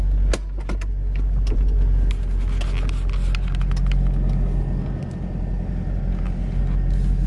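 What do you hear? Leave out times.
A 1977 Toyota Celica's engine running as the car drives slowly, heard from inside the cabin.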